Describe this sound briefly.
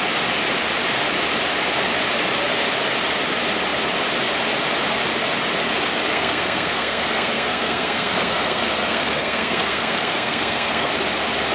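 Steady rush of water from a small waterfall splashing into a pool, even and unbroken throughout.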